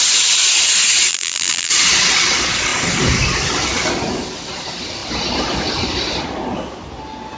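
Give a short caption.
Flaskless foundry molding line running, with scattered low knocks and clanks.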